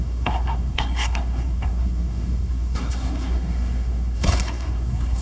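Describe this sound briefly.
Scattered small clicks and light rattles from budgies moving about a wire cage, over a steady low hum.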